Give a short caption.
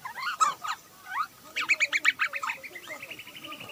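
A flock of small birds calling.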